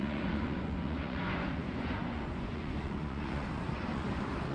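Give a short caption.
Airbus A350-900's Rolls-Royce Trent XWB turbofan engines at takeoff thrust as the jet leaves the runway and climbs out.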